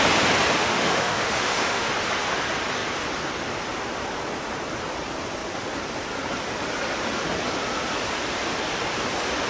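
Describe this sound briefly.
Ocean surf breaking and washing on a beach: a steady rush of water that swells and fades as each wave comes in.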